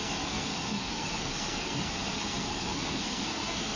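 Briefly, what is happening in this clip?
Steady rushing of a small cascade of river water spilling over a low sandbag weir, unchanging throughout.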